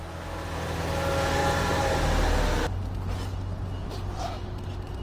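Toyota Hiace van's engine revving, its pitch rising steadily for about three seconds, then settling to a steady low idle.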